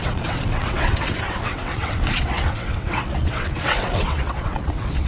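Dogs playing, with short whines and whimpers among scattered scuffs and rustles.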